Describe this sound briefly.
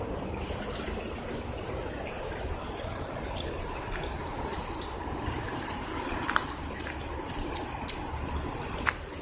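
River current flowing steadily, a constant rushing of moving water.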